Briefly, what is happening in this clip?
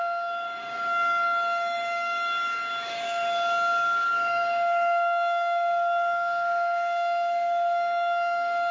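Federal Signal 2001-SRNB electromechanical outdoor warning siren sounding a steady single-pitch alert tone, its loudness swelling and dipping gently as the rotating horn sweeps around.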